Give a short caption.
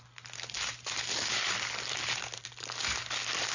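Strips of small plastic zip bags of diamond-painting drills crinkling as they are handled and laid out, with many small clicks.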